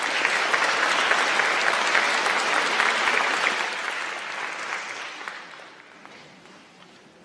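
Audience applauding, strongest for the first four seconds or so, then dying away over the last few seconds.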